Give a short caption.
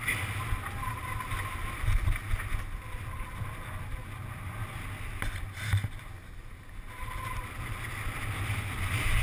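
Mountain bike ridden fast down a dirt and gravel trail, heard from a camera on the rider: a constant rush of air and tyre noise, with the bike rattling and giving sharp knocks over bumps.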